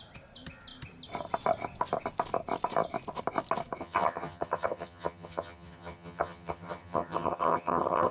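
Ginger being ground to a paste by hand on a grinding stone: a fast run of gritty knocking and scraping strokes that starts about a second in, is loudest near the end and stops just before it.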